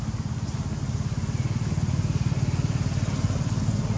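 An engine running steadily nearby, a low, evenly pulsing rumble that grows a little louder about one and a half seconds in.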